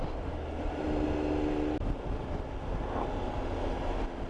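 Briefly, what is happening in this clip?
Triumph Tiger Explorer 1200's three-cylinder engine running under way, over steady wind and road noise. The engine pitch climbs slowly in long stretches, dropping back and climbing again a few times.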